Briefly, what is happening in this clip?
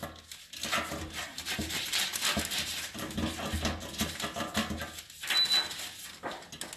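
A ferret scrabbling and clambering at a lidded bin, rustling the plastic bin bag and knocking against the bin in irregular scratchy bursts with dull thumps.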